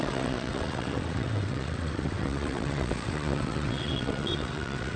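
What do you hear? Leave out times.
Motorcycle riding through city traffic, heard from a phone mounted on the rider's helmet.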